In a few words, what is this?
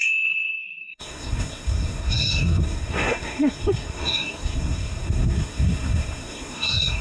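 kitten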